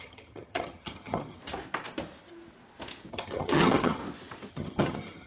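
A door being opened as someone comes into a room: a run of small clicks and knocks, with a louder thunk about three and a half seconds in.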